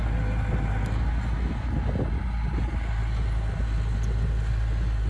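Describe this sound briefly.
Heavy diesel earthmoving machinery running steadily under load.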